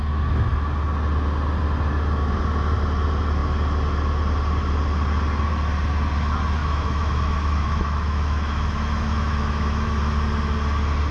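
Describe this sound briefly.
Cessna 152's four-cylinder Lycoming piston engine and propeller running steadily in flight.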